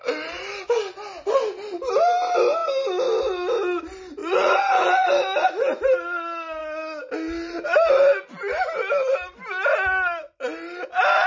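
A man crying: high, wavering wails broken by sobbing gasps, with no words.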